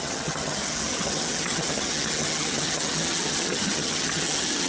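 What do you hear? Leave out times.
Shallow rocky stream rushing over small cascades: a steady rush of water, with scattered short clicks and knocks.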